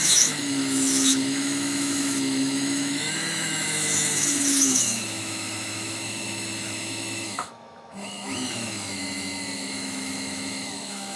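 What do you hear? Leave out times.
Small watchmaker's lathe motor whining, its pitch shifting as the speed changes, with stretches of high hiss as a graver cuts a new bushing down to diameter.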